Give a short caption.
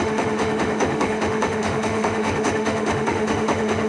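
A small boat's engine running steadily, a constant hum over a fast, even pulse.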